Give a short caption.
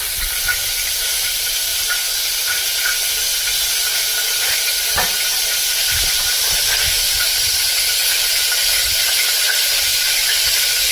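Cooking oil heating in a pressure-cooker pot on a gas burner, a hiss that grows steadily louder as the oil comes up to frying heat, with scattered pops and crackles. A pot of liquid is boiling on the next burner.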